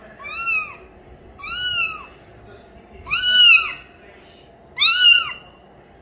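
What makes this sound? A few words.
kitten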